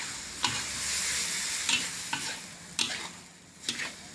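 Stir-frying bamboo shoots and pork in a steel wok: a metal spatula scrapes and knocks against the wok about five times over a steady sizzle of food in hot oil. The sizzle fades somewhat near the end.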